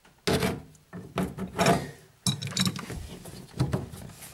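A spanner and hands working a flexible water-hose fitting in cramped pipework: a few knocks and clanks, with a longer rubbing scrape between one and two seconds in.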